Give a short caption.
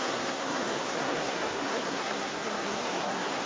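Fast mountain stream tumbling over rocks, with a small waterfall just ahead: a steady, loud rush of water that does not let up.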